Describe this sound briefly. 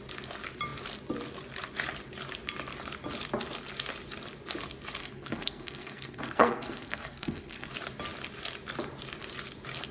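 Silicone spatula stirring and folding sliced vegetables into a wet chili paste in a glass bowl: soft, irregular squelching scrapes and small clicks.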